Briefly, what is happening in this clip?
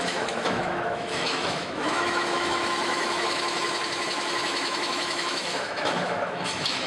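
Chain link fence weaving machine running, weaving a single wire into diamond mesh.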